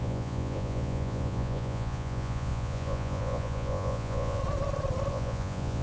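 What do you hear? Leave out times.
A vehicle engine running steadily with rumbling road and wind noise as it drives along a dirt track.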